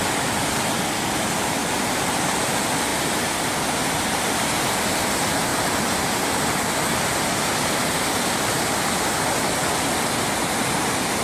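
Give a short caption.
Floodwater of the overflowing Kuma River rushing past in a steady, loud roar. The muddy torrent is carrying debris.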